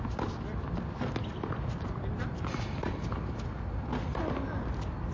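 Tennis rally on an outdoor hard court: sharp pops of racket strings striking the ball and the ball bouncing, mixed with sneakers stepping and scuffing on the court. The loudest pop comes about two and a half seconds in.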